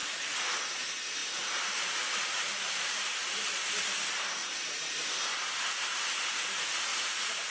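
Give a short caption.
Machining centre spindle driving a NACHI starting drill into a metal block, a loud steady hiss throughout.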